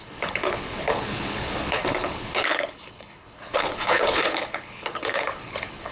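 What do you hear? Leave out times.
Hard plastic toy blocks clattering and knocking against a plastic bucket as they are dropped in and handled: irregular knocks and rattles with short quiet gaps.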